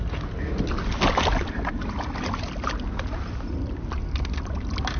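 Water splashing and sloshing as a hooked fish thrashes at the surface and is scooped into a landing net in the shallows, with a louder splash about one and a half seconds in.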